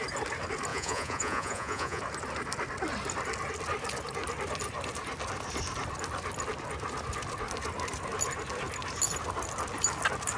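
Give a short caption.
A dog panting steadily while walking, with scattered light clicks throughout.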